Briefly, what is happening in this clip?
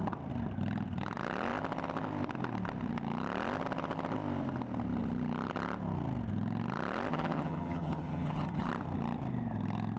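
Honda Black Widow 750's V-twin engine revved in repeated throttle blips through its Cobra exhaust.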